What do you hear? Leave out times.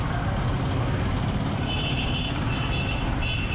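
Steady wind and road noise from a moving motorcycle.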